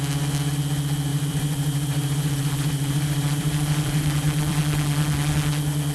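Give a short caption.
Tarot 680 Pro hexacopter's electric motors and propellers in flight, a loud steady buzzing hum whose pitch shifts slightly now and then.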